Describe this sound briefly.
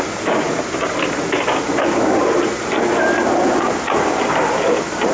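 Inline skate wheels rolling on a concrete walk: a rough rolling rumble broken by irregular clicks and clacks.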